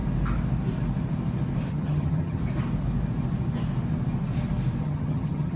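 Steady low rumble of room background noise, with a few faint, brief voice fragments.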